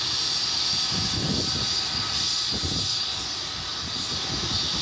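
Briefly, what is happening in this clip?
MD 902 Explorer air-ambulance helicopter running on the ground.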